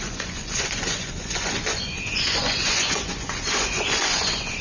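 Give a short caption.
Plastic parcel packaging rustling and crinkling in irregular crackles as a package is opened by hand.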